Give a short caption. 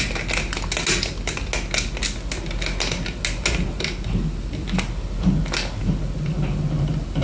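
Screwdriver tightening a terminal screw on a wall dimmer switch: faint, irregular small clicks and scrapes of the metal tip in the screw head and the switch being handled, with a few sharper clicks.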